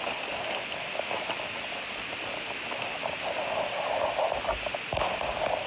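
Foil trading-card pack crinkling as it is torn open and the cards are slid out and handled, with a flurry of small crackles and clicks that grows louder near the end, topped by one sharp click about four and a half seconds in.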